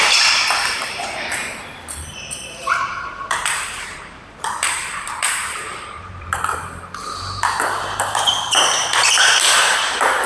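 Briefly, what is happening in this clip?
Table tennis rally: the ball clicking off the rubber paddles and bouncing on the table in quick runs of sharp pings.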